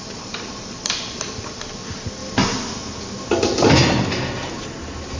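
Metal clunks and knocks from parts of a paper napkin-making machine being handled: a few sharp clicks, then a louder clatter about three and a half to four seconds in, over a steady low hum.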